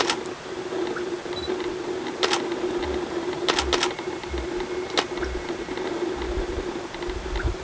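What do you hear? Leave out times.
Handling noise on a camera rig.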